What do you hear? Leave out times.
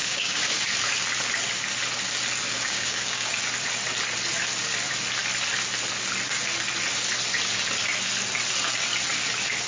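Pieces of butterfish frying in hot oil in a skillet: a steady sizzle with fine crackling.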